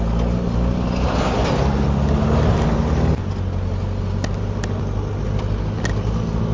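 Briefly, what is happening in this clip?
A 4x4 jeep's engine running steadily as the vehicle drives over rough sandy ground, with wind and road noise.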